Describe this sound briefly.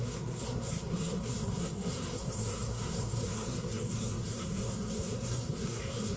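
Gravity-feed airbrush spraying paint.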